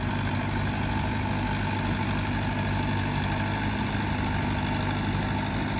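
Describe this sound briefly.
Heavy diesel engine of earthmoving machinery running steadily, its note shifting a few times with load.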